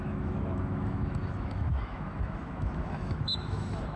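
Distant voices of soccer players calling out across an open field, over a low rumble on the microphone. A short, sharp high-pitched blip sounds about three and a half seconds in.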